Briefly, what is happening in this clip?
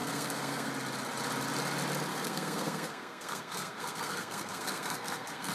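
Cummins V8 diesel of a 1984 Clark wheel loader on a cold start.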